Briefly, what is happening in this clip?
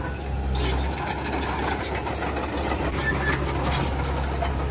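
Diesel engine of heavy earthmoving machinery running steadily.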